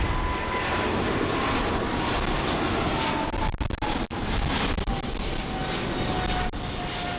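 Boeing 777-300ER's twin turbofans running loud as the airliner passes low overhead on a go-around, with a thin whine sliding slowly down in pitch. The sound cuts out briefly a few times: interference in the recording.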